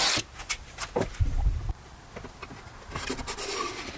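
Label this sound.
handsaw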